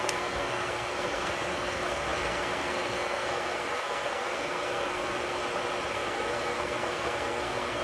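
Older 7.5-horsepower engine lathe running steadily at about 450 RPM, its spindle and chuck spinning a large aluminum workpiece: an even mechanical hum with a steady tone over a hiss.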